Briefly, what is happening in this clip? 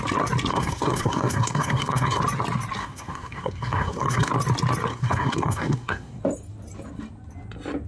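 Wooden masher working amaranth leaves and tamarind water into a wet chutney in an aluminium pot.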